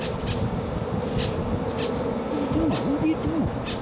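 A flying insect buzzing close by in a steady hum, its pitch swooping down and up several times a little past the middle.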